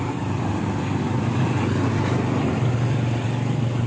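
Small engine running at a steady pitch, louder in the second half.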